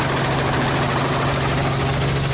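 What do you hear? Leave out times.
Helicopter in flight heard from inside its open-door cabin: steady, loud rotor and engine noise with a low hum and wind rush.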